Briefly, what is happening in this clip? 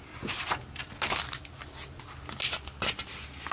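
Pages of a comic book being turned by hand: several short papery swishes and crinkles.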